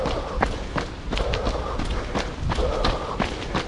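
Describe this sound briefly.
A runner's footsteps on a packed dirt forest path, quick and regular.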